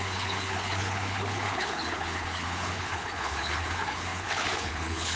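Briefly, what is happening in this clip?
Komatsu crawler bulldozer's diesel engine running under load while pushing rock and dirt, a steady low drone whose pitch steps up and down several times as the load changes.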